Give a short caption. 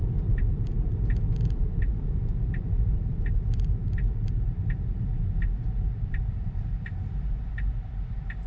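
Low tyre rumble from a Tesla Model 3 rolling slowly over a gravel road, heard inside the cabin.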